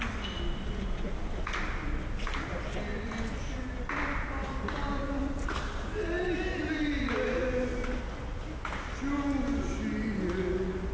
Berlin: Vermessungspunkt Friedel- / Pflügerstraße - Klangvermessung Kreuzkölln ::: 11.05.2013 ::: 03:08
11 May 2013, ~03:00